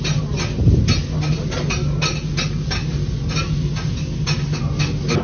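Kitchen utensil clicking against cookware in an even rhythm, about three clicks a second, over a steady low hum.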